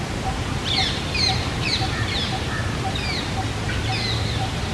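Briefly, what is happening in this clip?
Birds chirping outdoors.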